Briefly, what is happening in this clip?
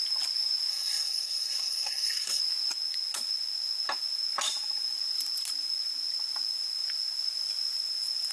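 Scattered sharp cracks and snaps, in two bunches, as a raw duck's rib cage and joints are cut and broken apart with a knife and by hand. Behind them runs a steady high insect drone.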